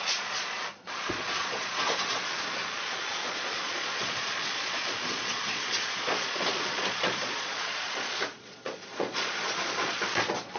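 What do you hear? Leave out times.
High-pressure water spray hissing against washing-machine parts being cleaned, starting and stopping a few times.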